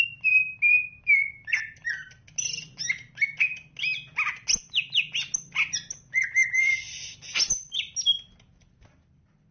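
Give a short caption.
Caged greater green leafbird (cucak ijo) singing loud, rapid, varied phrases of chirps, slurred whistles and harsh notes.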